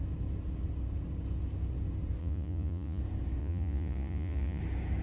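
Pickup truck engine idling: a steady low rumble with a faint hum, and a light hiss that swells in the second half.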